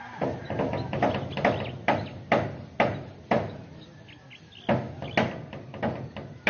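A digging tool striking into earth fill again and again, about two blows a second, with a short pause in the middle.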